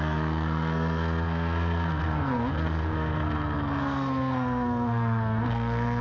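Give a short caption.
YCF pit bike's 190 cc Daytona single-cylinder four-stroke engine heard close up from on the bike, revving up and dropping back again and again as it is ridden hard around a track.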